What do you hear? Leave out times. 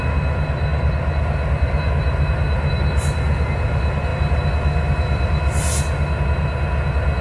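Norfolk Southern freight's diesel locomotives running with a steady low rumble as the train starts to pull out.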